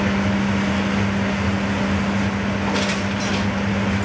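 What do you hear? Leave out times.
Long-reach demolition excavator's diesel engine running steadily with a constant low tone, while its grab breaks up a brick wall: cracking and clattering of masonry and falling debris.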